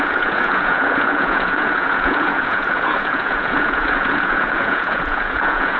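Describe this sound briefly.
A steady, even hiss.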